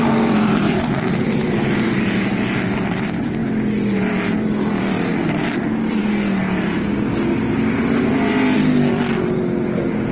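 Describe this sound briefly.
A field of ARCA V8 stock cars racing on a short oval, several engines at once. Their engine notes rise and fall over and over as the cars pass and circle the track.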